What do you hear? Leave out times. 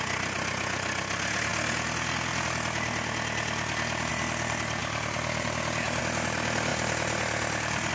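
1950s Nuffield Universal 4 tractor's four-cylinder diesel engine running, loud and close from the driver's seat beside the exhaust stack.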